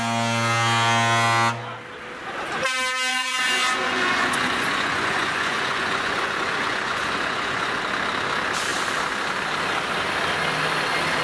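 Truck air horn sounding steadily for about two seconds, then a second short horn blast about two and a half seconds in. After that comes a steady rumble of heavy trucks driving past.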